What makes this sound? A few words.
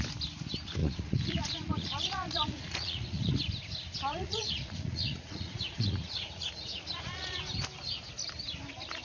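goat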